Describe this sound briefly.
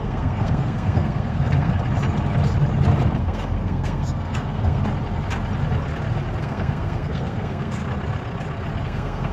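Vehicle engine and road noise heard from inside the cab while driving on a rough dirt road.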